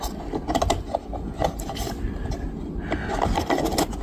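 Light plastic clicks and taps as a car's charge-port trim bezel is pressed and snapped into place by hand, scattered through with a quick cluster about three seconds in.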